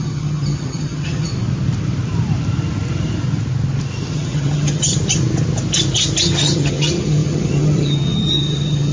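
A quick run of about eight short, sharp, high chirps over a steady low outdoor rumble, with a few thin whistled notes near the end.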